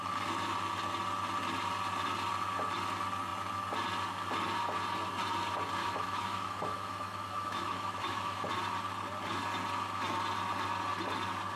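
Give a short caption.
Electric grinding machine running, grinding sliced onions into paste.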